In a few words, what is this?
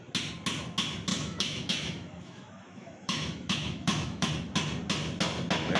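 hammer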